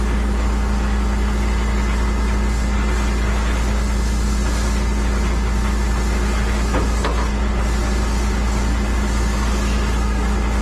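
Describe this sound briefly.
Rollback tow truck's engine running steadily with a constant low hum as its winch lets a chained mini truck roll down the tilted bed.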